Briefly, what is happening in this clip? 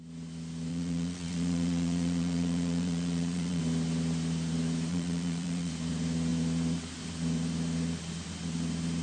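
Single-engine light aircraft's piston engine and propeller droning steadily at climb power just after take-off, heard from inside the cockpit. A faint steady high whine sits above the drone.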